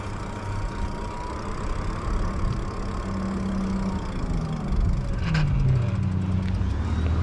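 Lyric Graffiti e-bike being ridden: steady wind rush and tyre rumble, with a faint whine that sinks in pitch about three and a half seconds in and a short click about five seconds in.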